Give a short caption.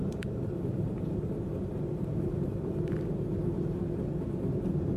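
Steady low rumble and hum inside a cable car cabin as it rides along the cable, with a few faint clicks.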